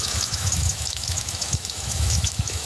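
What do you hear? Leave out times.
Vegetables sizzling in hot oil in a wok over a wood fire.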